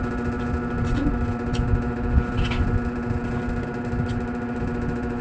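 Chewing and mouth sounds while eating, with a few short sharp clicks, over a steady background hum.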